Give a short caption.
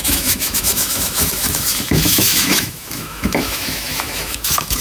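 Gloved fingers rubbing graphite powder into a black resin 3D-printed part on a paper-covered surface, working up a metallic finish: a soft, dry, scratchy rubbing. A few sharp knocks break it.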